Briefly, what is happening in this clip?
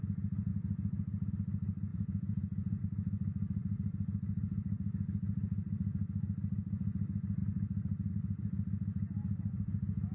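Street traffic at a city intersection: a steady low rumble of motorcycle and vehicle engines.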